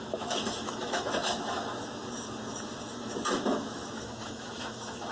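Saucepan of water heating toward the boil, a faint hiss with scattered small ticks and pops as bubbles form on the bottom of the pan. A louder pair of clicks comes about three seconds in.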